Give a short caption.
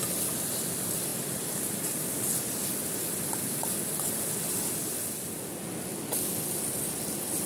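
Sliced onions and chillies sizzling in a camping frying pan on a gas canister stove, over a steady hiss of rain and running river water. The bright sizzle drops away and comes back a few times.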